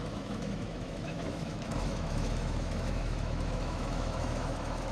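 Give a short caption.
Mack E7 12.0-litre inline-six turbo diesel of a semi truck running at a steady, even speed.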